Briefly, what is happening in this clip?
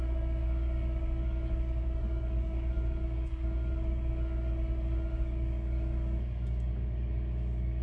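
John Deere mini excavator's diesel engine running steadily, heard from inside the closed cab, as the boom and swing are worked.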